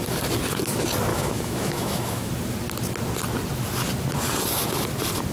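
Guinea pig nosing and rubbing against a phone held at its face: scattered sharp clicks and soft rustling, with a louder brushing rustle about four and a half seconds in.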